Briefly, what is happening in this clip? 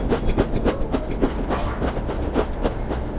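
Close-miked crunching and chewing of stacked potato crisps: a dense run of crisp crackles, with louder crunches at fresh bites several times.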